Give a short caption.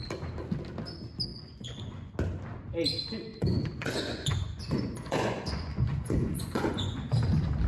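Pickleball rally: sharp, irregular knocks of paddles hitting the plastic ball and the ball bouncing on a hardwood gym floor.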